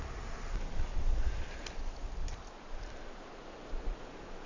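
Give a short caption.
Lake Superior waves breaking on a sandy beach, with wind buffeting the microphone in gusts that come and go.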